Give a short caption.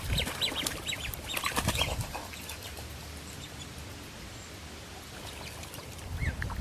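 Mallards and young American coots scuffling at the water's edge: wing-flapping and splashing in the water with a few bird calls.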